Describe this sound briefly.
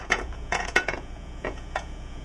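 Glazed ceramic serving platter, upside down over a rice mold, clinking and knocking against the mold and the granite countertop as it is gripped to be flipped.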